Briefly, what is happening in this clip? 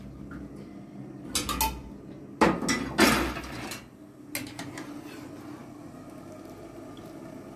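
Kitchen clatter of cupboards and pots handled.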